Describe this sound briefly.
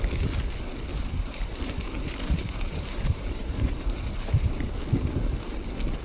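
Wind rushing over an action camera's microphone as a hardtail mountain bike rolls along a gravel track, with a steady low rumble from the tyres and frequent small knocks and rattles from the bike over the rough surface.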